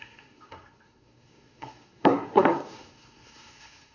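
Milk poured from a glass over raw chicken pieces in a plastic tub, then two loud wet squishes a little over two seconds in as a gloved hand presses the chicken down into the milk.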